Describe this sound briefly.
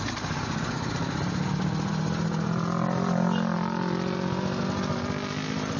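Small motor-driven sugarcane juice press running, with a steady mechanical drone as its belt-driven flywheel turns the rollers and cane stalks are fed through and crushed.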